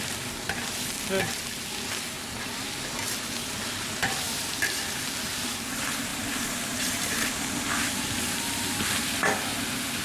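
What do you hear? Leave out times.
A long-handled steel ladle knocks and scrapes a few times in a large wok of hot oil.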